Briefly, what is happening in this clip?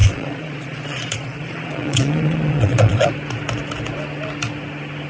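Scattered clicks and taps from small plastic toy figure parts being handled and fitted together.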